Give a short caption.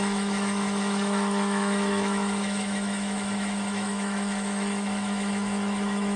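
SEC-E9 automatic key cutting machine running.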